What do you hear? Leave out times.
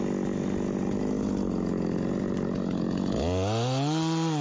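Stihl two-stroke chainsaw running hard while cutting through a downed dead ash log. The engine note sags and recovers again and again as the chain bites.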